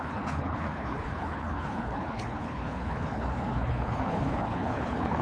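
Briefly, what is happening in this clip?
Steady low rumble heard inside a car cabin.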